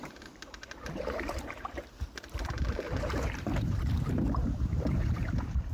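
Canoe under way with paddle strokes and water swishing along the hull. Wind buffets the microphone, growing louder from about two and a half seconds in.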